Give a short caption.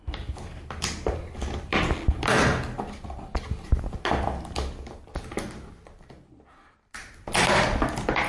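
Stiff clear plastic blister packaging being pried and peeled open by hand.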